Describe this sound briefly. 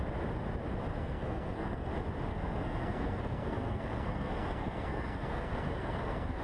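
Steady, loud rush of wind over a car's roof-mounted camera microphone at track speed, mixed with the car's engine and tyre noise.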